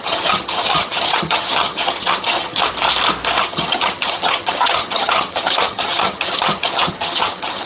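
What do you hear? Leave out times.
A cat batting at horizontal window blinds with its paws, the slats clattering in rapid, irregular clicks, quite loud.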